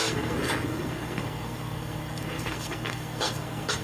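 Trading cards and plastic sleeves and top loaders being handled on a table: a few light clicks and rustles, the sharpest about a quarter second in and several more in the last second and a half, over a steady low hum.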